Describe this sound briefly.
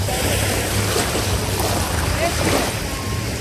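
Small waves washing over a shallow pebble shoreline, with wind on the microphone and a steady low hum underneath.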